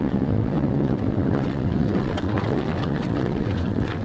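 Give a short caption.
Škoda Felicia's engine revving up and down, heard from inside the cabin as it is driven hard along a rough dirt track, with constant knocks and rattles from the bumpy surface.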